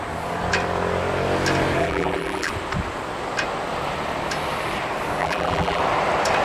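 Engine noise passing with a slowly falling pitch over the first two or three seconds, over a steady outdoor noise bed with light clicks about once a second; a broader engine roar builds toward the end.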